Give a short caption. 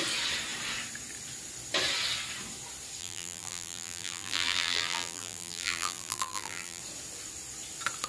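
Hot cooking oil sizzling in a wok while kuih siput deep-fry.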